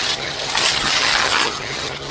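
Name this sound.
crunching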